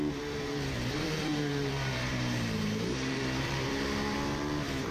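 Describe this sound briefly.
Ducati 250 bevel-drive single-cylinder racing engine running at high revs under throttle, heard from a camera on the bike with wind rush.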